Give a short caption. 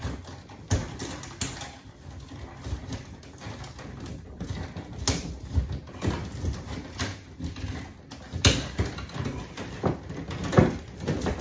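Irregular clicks, taps and rustling as electrical cables are handled and pulled inside an open breaker panel.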